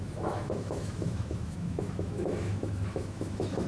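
Dry-erase marker writing on a whiteboard: a quick, irregular run of short taps and strokes as symbols are written, over a steady low hum.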